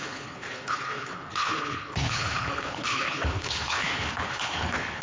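Table tennis rally: the ball clicking sharply off the bats and table about twice a second, with a heavier thump about two seconds in.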